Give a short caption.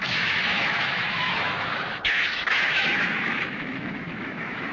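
Continuous explosion-like crashing and rumbling on a film soundtrack.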